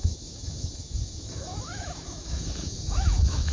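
Wind buffeting the microphone in low rumbles, with a stronger surge near the end, and a couple of faint rising-and-falling chirps in the middle.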